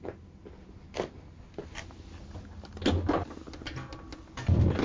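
A Whirlpool direct-drive washing machine being tipped back upright: a few light knocks and clicks from its sheet-metal cabinet, then a heavy thud near the end as it comes down onto its feet.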